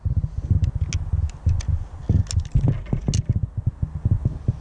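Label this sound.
air rifle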